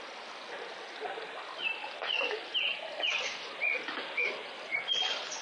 Soundscapes > Nature
Birds chattering to each other at the beck in Keighley, West Yorkshire
Morning, Field-recording, Bird, Birdsong, Nature, Birds, Peaceful